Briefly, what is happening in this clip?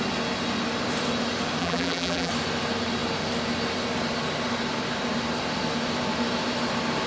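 Steady mechanical drone of a passing bulk carrier's engines: a constant low hum with a few higher held tones over a wash of wind noise.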